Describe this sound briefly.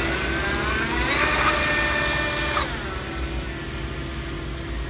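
Twin brushless outrunner motors driving the water jets of an RC boat, whining as they run.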